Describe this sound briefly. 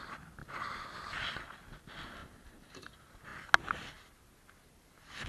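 Clothing rustling and rubbing against a body-worn camera as the wearer shifts about.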